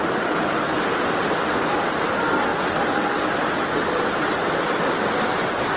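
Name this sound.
river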